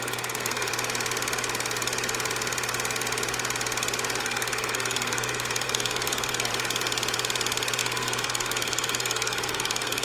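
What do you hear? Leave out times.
Film projector running: a steady mechanical whir over a low hum.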